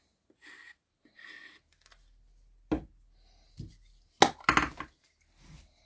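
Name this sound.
aerosol can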